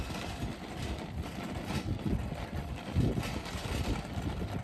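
Wire shopping cart rolling over asphalt: a steady rumble from the wheels with irregular rattling and clicking from the metal basket.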